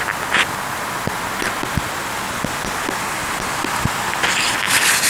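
A string of about ten sharp clicks and taps, a few of them with a short ring, spread irregularly over a few seconds. There are brief bursts of hiss at the start and again near the end.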